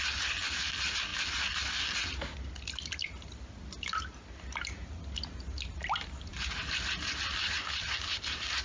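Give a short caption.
Wet, soapy makeup-brush bristles scrubbed rapidly back and forth over the ridged surface of a silicone brush-cleaning pad, a fast rubbing rasp.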